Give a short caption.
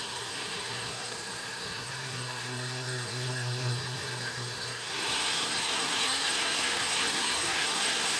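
Shop-Vac wet/dry vacuum running steadily, sucking dog hair out of car floor carpet through its hose and narrow nozzle, with a steady whine over the rush of air.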